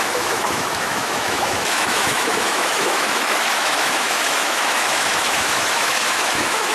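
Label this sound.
sea waves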